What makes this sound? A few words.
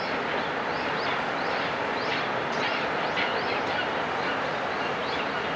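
bird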